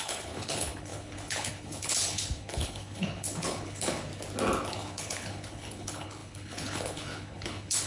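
Irregular soft clicks and crunches of pets eating, over a faint steady hum.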